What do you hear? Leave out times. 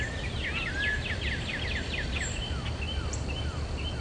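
Wild birds singing.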